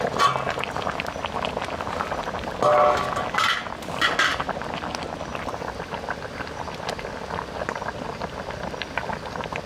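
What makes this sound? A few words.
boiling pot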